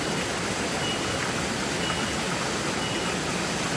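Steady rushing of a shallow mountain stream flowing over rocks.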